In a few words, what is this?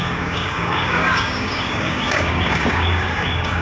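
bird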